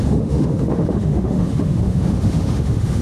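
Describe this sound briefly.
A vehicle engine running while travelling along a road, with wind rumbling on the microphone.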